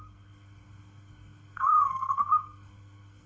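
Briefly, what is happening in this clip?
Zebra dove (local perkutut) calling.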